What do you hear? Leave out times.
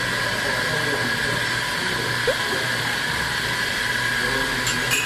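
Cafe equipment running: a loud, steady hiss with a high whine in it that starts suddenly.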